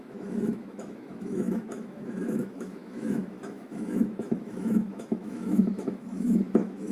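Large tailoring scissors cutting through blouse fabric along a marked line, a steady run of snips a little over one a second.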